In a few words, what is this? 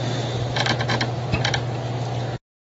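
clicks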